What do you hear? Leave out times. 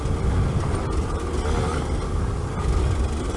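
Yamaha DT125 YPVS two-stroke single-cylinder engine running on the move, its note rising and falling a little as the throttle changes, over a steady low rumble of the ride.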